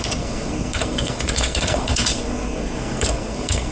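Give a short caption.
Computer keyboard being typed on in quick, irregular runs of faint keystroke clicks, with short pauses between words.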